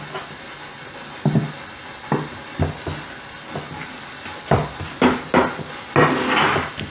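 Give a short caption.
Wooden rolling pin rolling out bread dough on a wooden board: irregular wooden knocks and thuds as the pin is pressed, rolled and set down.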